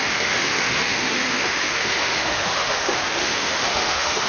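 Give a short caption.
Heavy storm rain and wind, a loud, steady rush of noise without a break.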